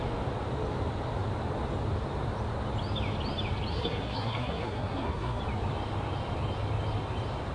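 Outdoor street ambience: a steady low background rumble, with a bird calling a quick run of short, falling chirps around three to four seconds in.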